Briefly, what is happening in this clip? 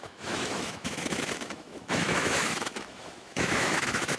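Footsteps crunching through snow at a walking pace, about five steps, each a short grainy crunch.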